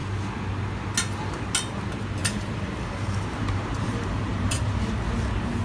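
A few sharp metal clinks, four spread over several seconds, from a roti vendor's flat metal spatulas and cleaver knocking on the griddle and counter as a roti is lifted off and cut, over a steady low hum.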